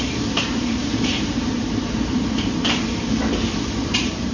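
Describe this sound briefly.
Stir-frying in a wok.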